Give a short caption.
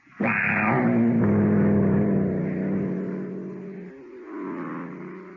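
A cat purring in long spells.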